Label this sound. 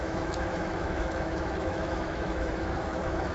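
machine hum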